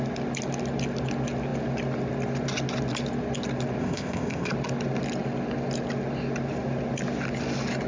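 Close-up eating sounds: chewing chicken nuggets, with scattered small clicks and crinkles as packaging is handled, over a steady low hum.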